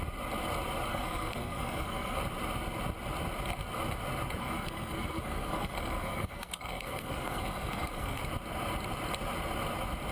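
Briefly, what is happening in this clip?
Steady rush of wind over a handlebar-mounted camera's microphone while riding a road bike at speed.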